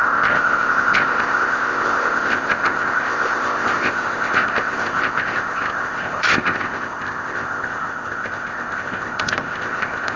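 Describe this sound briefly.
Steady rush of wind and tyre noise on an action camera's microphone during a fast road-bike descent.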